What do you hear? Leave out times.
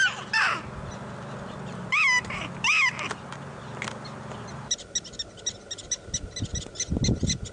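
Prairie dogs calling: short, sharp chirps, each dropping in pitch, given singly and in quick pairs and bursts.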